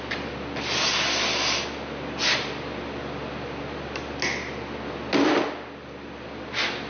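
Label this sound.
hand work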